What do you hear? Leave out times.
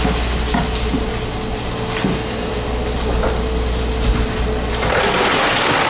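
Food sizzling in a frying pan, with a few light taps of the utensil against the pan.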